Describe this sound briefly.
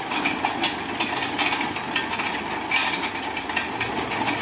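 Tractor's diesel engine running under load, driving a PTO-powered earth auger as it bores into dry soil, with a steady rattle and knocking from the drive.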